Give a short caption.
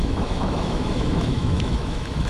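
Wind buffeting the action camera's microphone while riding a road bicycle.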